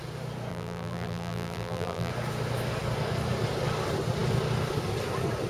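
A vehicle engine running with a steady low rumble that slowly grows louder, with faint voices in the background.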